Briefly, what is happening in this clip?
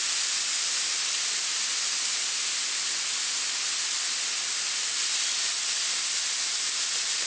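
Marinated chicken pieces sizzling on a hot electric griddle.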